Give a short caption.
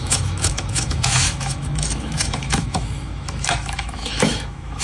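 Small screw being driven by hand with a screwdriver into a plastic router case: a run of light, irregular clicks and ticks from the driver tip and the plastic.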